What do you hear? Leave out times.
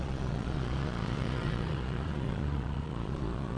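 Steady street traffic: a continuous rumble of passing motor vehicles, with a couple of brief high tones.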